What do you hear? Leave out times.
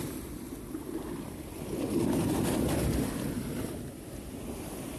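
Small sea waves breaking and washing up onto a sandy beach.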